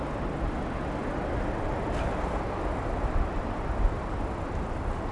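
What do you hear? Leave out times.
Steady rumble of a bicycle rolling along a road, tyre and wind noise, with a few light knocks from bumps along the way.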